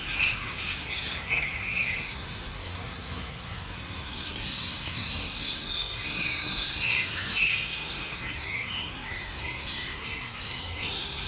Mont-Saint-Guibert, Belgique - In the woods
Recording of the birds during springtime, in the woods of Mont-St-Guibert. There's a lot of wind in the trees.
Mont-Saint-Guibert, Belgium, 20 May 2017